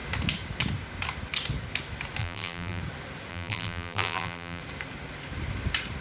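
Hard plastic action figures clicking and knocking against each other and against a hard floor in irregular taps, with one louder knock about two-thirds of the way through.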